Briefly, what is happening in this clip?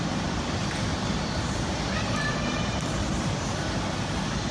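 Steady background din of a busy indoor climbing gym: a low hum under distant, indistinct voices and children's chatter.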